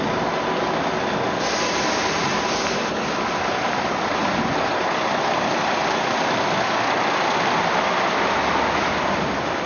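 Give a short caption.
Busy city street traffic running continuously, with buses among the vehicles.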